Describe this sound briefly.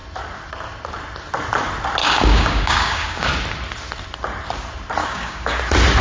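Table tennis rallies: the ball clicks sharply off the bats and the table in quick exchanges, point after point. Short bursts of voices come between the rallies.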